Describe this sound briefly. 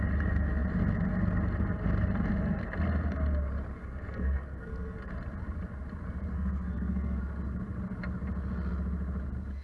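ATV engine running at low speed.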